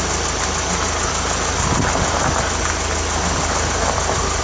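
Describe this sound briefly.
Engine of a propane-fuelled Hyster 50 forklift running steadily.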